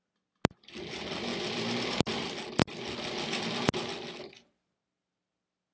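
1938 Kenmore Model 38 sewing machine running, stitching through pieced fabric for about four seconds and then stopping. A sharp click comes just before it starts, and a few more sharp clicks sound during the run.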